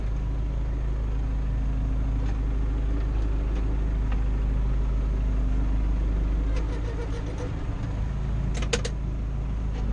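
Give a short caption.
Turbocharged four-cylinder diesel of a Fiatagri 88-94 tractor running steadily, heard from inside the cab.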